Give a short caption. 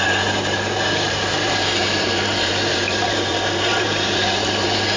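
Tormek T-8 wet sharpener running with a steady low hum while a spindle gouge in a jig is ground on its DE-250 extra-fine diamond wheel, a steady hiss of steel on the wheel.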